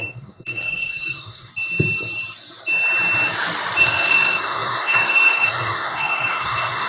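Hot air rework station's timer beeping, a short high beep about once a second, signalling that the set one-minute heating time is up. About three seconds in, a steady hiss of blowing air joins the beeps.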